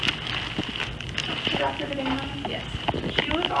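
Clear plastic bag crackling and rustling in irregular short clicks as gloved hands wrap and twist it, with faint voices in the background.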